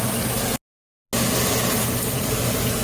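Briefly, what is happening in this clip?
Steady low mechanical hum with a hiss over it, like a motor or fan running.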